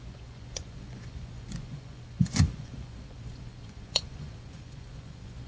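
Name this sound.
chewing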